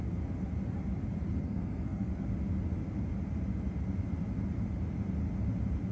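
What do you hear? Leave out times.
Inside the cabin of a Boeing 767-300 taxiing: the jet engines' steady low rumble and hum, with a faint steady high whine above it.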